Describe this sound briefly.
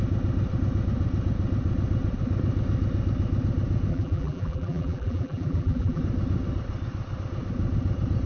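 Kawasaki Vulcan 2000's big V-twin engine running under way, a steady low throb.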